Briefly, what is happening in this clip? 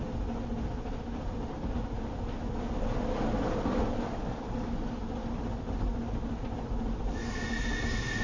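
Narrow-gauge steam train running at speed, heard from a carriage behind the double Fairlie locomotive Merddin Emrys: a steady rumble of wheels on rail.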